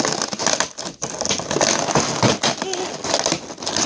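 Cardboard box and inner packaging scraping and crinkling as a heavy boxed toy train set is worked out of its outer box: irregular rustles and scrapes with small sharp knocks.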